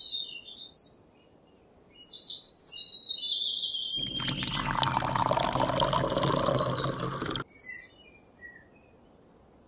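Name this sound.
pouring water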